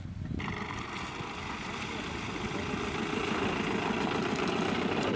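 Mahindra Bolero SUV engine running as the vehicle drives through a shallow stream toward the listener, growing steadily louder. The sound cuts in abruptly under half a second in.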